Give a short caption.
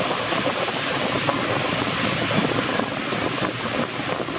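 Boat-wake waves breaking and sloshing, with wind buffeting the microphone.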